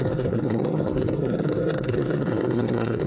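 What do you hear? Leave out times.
Steady rush of wind and road rumble on a bicycle-mounted action camera riding at race speed in a bunch of cyclists, with a couple of sharp clicks.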